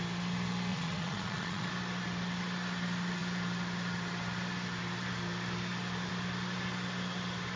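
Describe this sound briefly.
Dingo mini tractor's engine running at a steady pitch as its rotavator turns over poultry-house floor litter, a constant low drone with a hiss over it.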